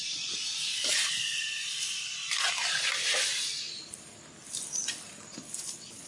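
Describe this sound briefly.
A hand squeezing and mixing soft, sticky dough in an aluminium basin, in irregular wet strokes.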